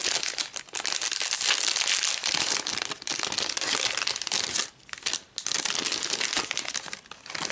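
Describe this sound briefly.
Thin clear plastic bag crinkling as hands rummage through the miniature plastic toys inside it, in uneven bursts of crackle.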